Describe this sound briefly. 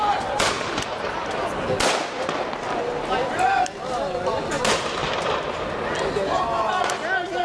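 Black-powder muskets firing blanks in a mock battle.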